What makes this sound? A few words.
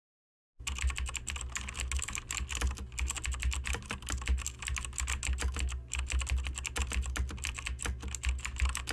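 computer keyboard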